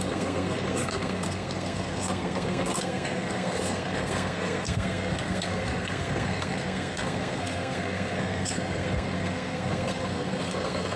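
Metal fork and ceramic spoon clicking and scraping now and then against a ceramic bowl while noodles are eaten, scattered small clicks over a steady low hum.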